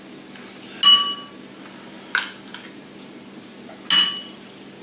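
A metal spoon clinking against the rim of a ceramic bowl while crème fraîche is scraped off into it: two sharp ringing clinks about three seconds apart, with a softer knock between them.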